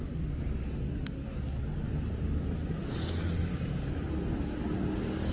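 Street traffic: vehicle engines running close by with a steady low rumble.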